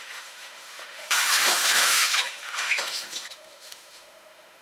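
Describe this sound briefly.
Washing up in a kitchen sink with rubber gloves: scrubbing, light knocks and splashes.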